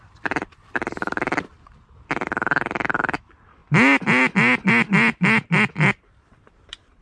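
Duck call blown close by: three drawn-out buzzy notes, then a fast run of about eight loud quacks, each dropping in pitch, in the cadence of a hunter calling in mallards.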